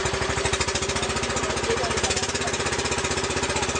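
Outrigger boat's engine running steadily underway, with a rapid, even chugging beat.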